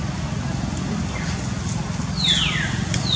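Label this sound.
animal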